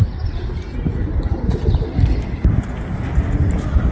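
Footsteps on cobblestone paving, irregular and uneven, over a low rumble.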